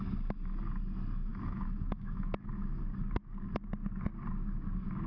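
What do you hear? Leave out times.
Steady rush of wind and rolling mountain-bike noise on a bike-mounted action camera's microphone while riding in the rain.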